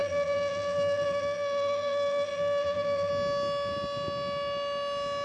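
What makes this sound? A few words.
warning siren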